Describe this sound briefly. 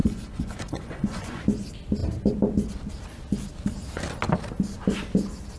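Marker pen writing on a whiteboard: an irregular run of short, faint strokes and taps as words are written.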